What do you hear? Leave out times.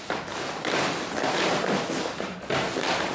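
Large paper sheets rustling and crumpling as they are stuffed by hand into a hessian sack, in irregular surges.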